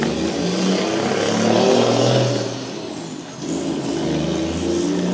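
A car passing by on the road: tyre and engine noise swell to a peak about one and a half seconds in and fade. A second vehicle's noise builds again soon after.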